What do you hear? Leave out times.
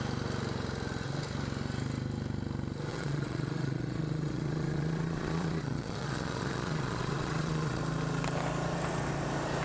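Royal Enfield Classic 350 single-cylinder engine running through a Hitchcock's de-cat exhaust pipe while the bike is ridden on the road. The engine note shifts pitch a few times as the revs change.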